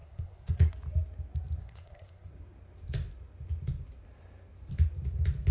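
Computer keyboard keystrokes in short irregular clusters with pauses between, as code is typed and edited in a text editor.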